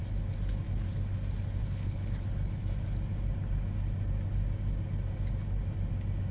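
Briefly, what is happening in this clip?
Steady low rumble of an idling diesel truck engine, heard from inside the truck's cab.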